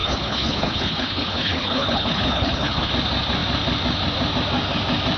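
An engine running steadily, with a regular low throb and a faint thin high whine.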